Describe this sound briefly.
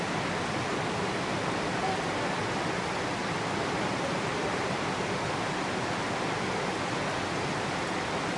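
Steady, unbroken rushing of creek water, an even roar with no rhythm or breaks.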